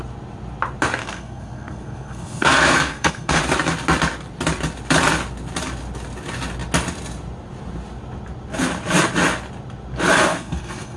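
Decorations being placed and shifted inside an empty glass fishbowl on gravel, a run of short scraping, clinking and rattling noises in several bunches.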